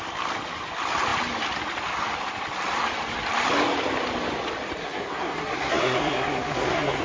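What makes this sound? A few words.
diesel engine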